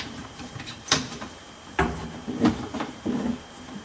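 Handling noise from a window regulator cable and mechanism being threaded into a car door by hand: a sharp click about half a second in, then a few irregular knocks and rustles.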